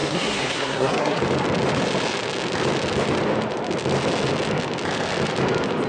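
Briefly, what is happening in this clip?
Many fireworks going off at once: a dense, unbroken din of bangs and crackling.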